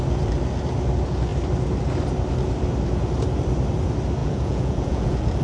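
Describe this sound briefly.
Steady low engine drone and tyre-and-road noise heard from inside a truck's cab while driving on cracked pavement.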